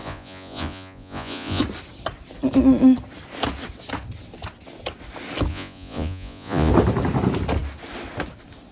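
Siberian husky on its side during a seizure, its body and paws knocking and scraping against a wooden floor. There is a short vocal sound about two and a half seconds in, and a longer bout of scuffling and rustling near the end.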